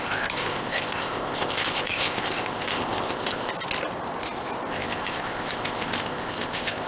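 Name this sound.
clicking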